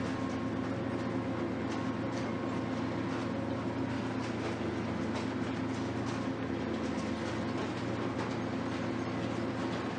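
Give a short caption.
Hitachi 470 long-reach demolition excavator running steadily under load, its diesel engine and hydraulics holding an unchanging pitch, with scattered crackles and crunches of masonry breaking and falling.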